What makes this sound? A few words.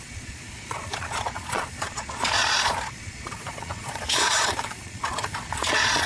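servo motor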